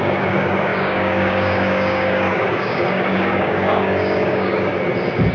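A steady mechanical hum with a noisy rush, as of a motor or fan running, starting abruptly; a short low thump near the end.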